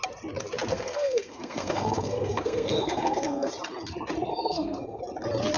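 Racing pigeons cooing, several low wavering coos overlapping, loudest in the middle, over scattered light clicks and knocks.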